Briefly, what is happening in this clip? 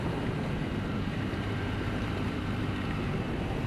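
Ducati V4 motorcycle engine running at a steady cruise under heavy wind rush on the microphone.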